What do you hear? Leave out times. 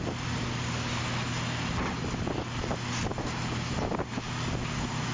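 Hitachi ZX690LCH-6 demolition excavator's diesel engine running steadily under working load.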